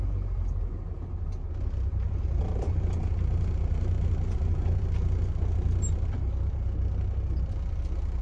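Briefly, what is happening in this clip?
KAMAZ truck's diesel engine running with a heavy, steady low rumble and a faint steady whine on top.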